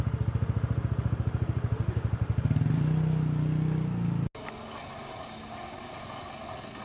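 Small engine running close by with a rapid, even beat, then rising to a higher steady pitch about two and a half seconds in; it cuts off abruptly about four seconds in, leaving quieter background noise.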